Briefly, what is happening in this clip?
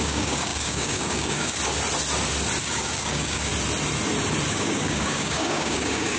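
Water jet from a 150-bar high-pressure washer spraying steadily onto a scooter and wet concrete.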